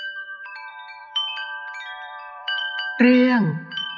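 Chimes ringing: several clear metallic notes struck one after another, each left to ring on. About three seconds in, a voice begins speaking over them and is the loudest sound.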